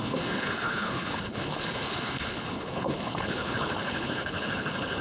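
Spinning reel's drag running with a high, thin whine as a hooked fish pulls line. Near the middle it breaks into rapid fine ticking, with a few light knocks from the rod and kayak fittings.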